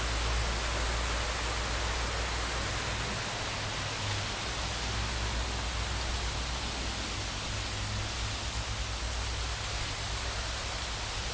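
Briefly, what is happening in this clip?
Steady rushing noise with a low rumble underneath.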